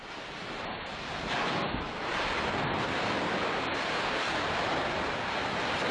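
Loud, steady rushing noise with no clear tone, swelling about one and a half seconds in and again near the end.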